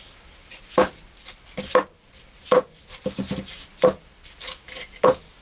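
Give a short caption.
Homemade steel V-blocks being knocked against each other and set down on the bench: about a dozen sharp metal clunks at irregular intervals, some with a short ring.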